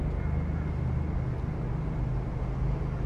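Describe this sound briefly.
Car being driven: a steady low rumble of engine and tyre noise.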